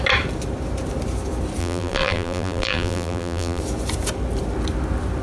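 A few short, crisp snaps and slides of tarot cards being handled and drawn from the deck, over a faint low hum.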